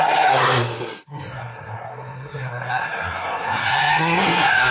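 2022 Porsche 911 GTS (992), turbocharged three-litre flat-six through its sports exhaust: the car passes close at speed in the first second with a quick drop in pitch, then after a sudden break the engine note climbs steadily in pitch and loudness as it accelerates.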